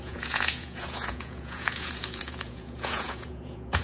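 Fluffy purple slime being stretched apart and kneaded by hand, crackling and tearing in irregular bursts, with a short thump near the end as it is pressed onto the table.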